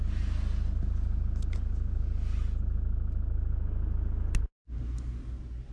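Mazda CX-30's Skyactiv-D diesel engine idling, heard from inside the cabin as a steady low rumble, with a couple of soft rustles and light clicks. A sharp click comes about four and a half seconds in, and the sound cuts off suddenly, returning as a quieter low hum.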